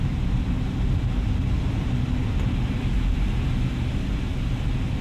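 Steady low rumble of a moving car heard from inside the cabin: tyre, road and engine noise of a 2014 Toyota Avanza 1.3 automatic (K3-VE four-cylinder) cruising.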